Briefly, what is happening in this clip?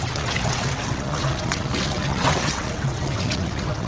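Boat engine running with a steady low hum, under wind buffeting the microphone and water splashing against the hull.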